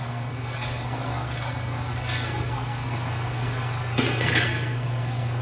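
A utensil stirring shrimp and sauce in a frying pan, with light clinks of metal on the pan and two sharper clinks about three and a half seconds in, over a steady low machine hum.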